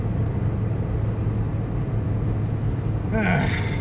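Steady engine and tyre noise inside a car's cabin on the highway, a low hum. Near the end a man makes a brief vocal sound.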